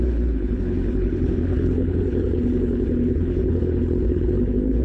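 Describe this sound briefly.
BMW S1000RR's inline-four engine heard from the rider's seat.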